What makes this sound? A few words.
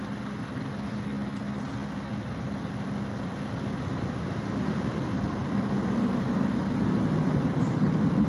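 vehicle engine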